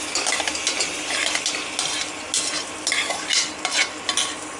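A metal spoon scraping soaked sprouts off a plate into an aluminium pressure cooker, with irregular clinks of the spoon against plate and pot, over a soft sizzle of spiced masala frying in oil. The sound cuts off suddenly near the end.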